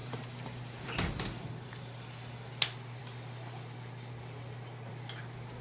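Sodium metal burning as it skates on water, giving one sharp pop about two and a half seconds in, with a few fainter clicks around it. A steady low hum runs underneath.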